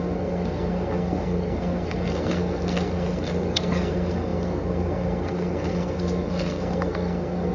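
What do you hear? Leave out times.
A child sucking on a Toxic Waste sour hard candy, with faint scattered mouth clicks as the candy shifts against the teeth, over a steady low hum.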